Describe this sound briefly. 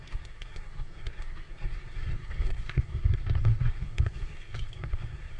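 Mountain bike descending a dirt singletrack: wind buffeting the camera microphone in a constant rumble, tyres crunching over the dirt and leaves, and the bike's frame and parts rattling with many sharp clicks over bumps.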